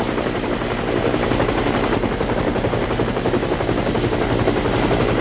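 Helicopter rotor beating in a fast, steady chop, with a constant drone underneath.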